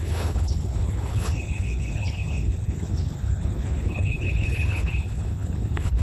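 Outdoor ambience: a short, buzzy trilling call from an insect or songbird, heard twice, each about a second long and about three seconds apart, over a steady low rumble.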